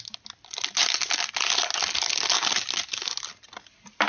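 A trading card pack's wrapper torn open and crinkled by hand, a dense crackling that is loudest through the middle, with one more short crinkle near the end as the cards come out.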